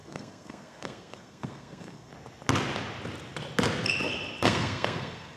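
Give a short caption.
Basketball bouncing on a hardwood gym floor during dribbling and passing.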